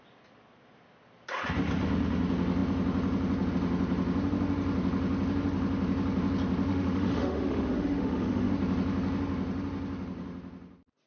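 Suzuki GS550's air-cooled inline-four engine running steadily at idle. It comes in abruptly about one and a half seconds in and dies away about half a second before the end.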